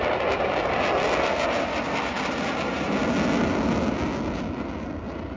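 Military jet flying past, a steady rush of jet engine noise with a faint falling whine. Just before the end it cuts to the deep, pulsing drone of a low-flying twin-engine propeller warplane.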